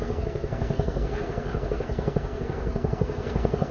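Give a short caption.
A small engine running steadily close by, with a fast even pulsing and a steady hum.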